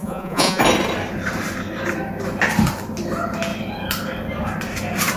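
Scattered light clicks and clinks as a metal spoon and paper cupcake cases are handled at a table.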